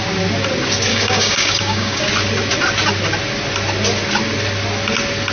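Scattered light clicks and taps of hands and small tools working on a circuit board, in two short clusters, over a low steady hum that pulses about once a second.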